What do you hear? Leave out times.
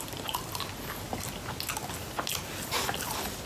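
A person biting into and chewing french fries, a scatter of short irregular clicks from the mouth.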